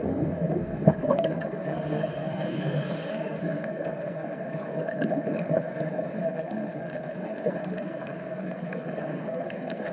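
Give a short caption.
Scuba diver's breathing heard through an underwater camera housing.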